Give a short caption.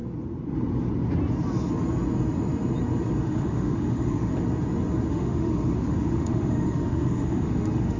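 Cabin noise inside a Boeing 737 MAX 8 airliner in flight: a steady, loud rumble of airflow and its CFM LEAP-1B engines.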